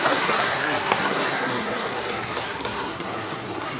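Audience applauding: dense, steady clapping that eases off a little toward the end.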